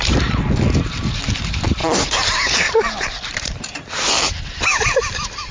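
Wordless excited yelps and gasps from an angler as a bass strikes and runs hard on his line, over a low rumble, with two short rushing bursts about one and a half and four seconds in.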